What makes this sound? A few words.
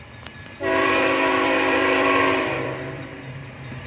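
train horn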